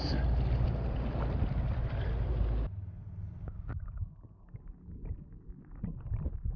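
Strong wind buffeting the microphone with a heavy low rumble. It cuts off abruptly about two and a half seconds in, leaving a much quieter stretch of scattered small clicks and ticks.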